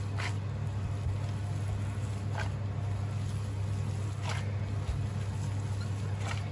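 Gloved hand kneading and squeezing a sticky mix of ground pork and sliced pork skin in a pot, with a soft wet squelch about every two seconds. A steady low hum runs underneath.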